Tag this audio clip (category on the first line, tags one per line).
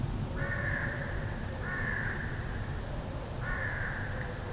Soundscapes > Nature
weather-data
sound-installation
data-to-sound
field-recording
artistic-intervention
raspberry-pi
soundscape
modified-soundscape
alice-holt-forest
Dendrophone
natural-soundscape
phenological-recording
nature